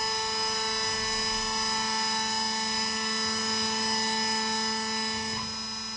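Hydraulic test stand running with a steady machine hum and a high whine, several fixed tones held without change; one of its tones drops out about five and a half seconds in.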